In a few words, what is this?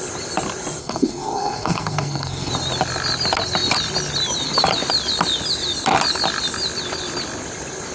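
elephant tusks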